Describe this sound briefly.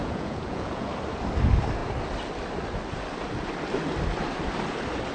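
Sea surf washing on the shore, with wind buffeting the microphone in low rumbling gusts.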